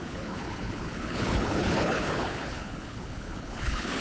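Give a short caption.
Sea waves washing in.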